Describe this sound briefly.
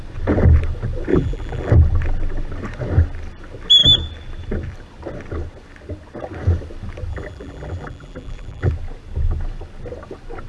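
Oars of a Venetian rowing boat (voga veneta) working the water: a steady run of uneven splashes and knocks from the strokes, with three brief high squeaks.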